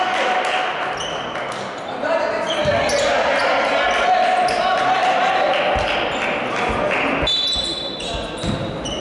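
Basketball being bounced on a sprung wooden gym floor with players' voices, echoing in a large hall. A short shrill referee's whistle blows about seven seconds in.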